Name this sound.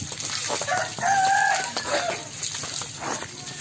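rooster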